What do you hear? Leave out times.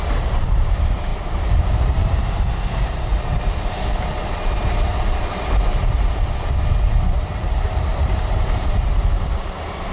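Heavy 8x8 off-road truck's diesel engine working hard under load as the truck crawls over rough ground.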